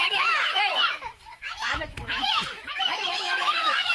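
Children's voices shouting and chattering over one another, with a short lull about one and a half seconds in.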